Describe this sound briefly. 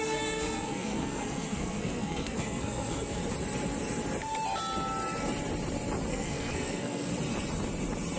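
Train running on the rails with a steady rumble.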